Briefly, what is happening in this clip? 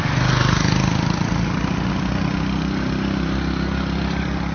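Road traffic.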